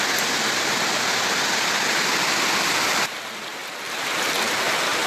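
Steady rushing of a swollen, fast-flowing river. It drops suddenly a little past three seconds in and builds back up over about a second.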